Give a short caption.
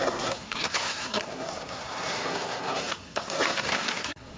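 Skateboard wheels rolling on rough asphalt, with sharp wooden clacks of the board popping and landing.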